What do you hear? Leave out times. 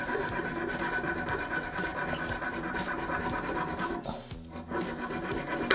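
Hand hacksaw cutting through the excess top of a toilet closet bolt at the base of the bowl, a steady rasping back-and-forth scrape.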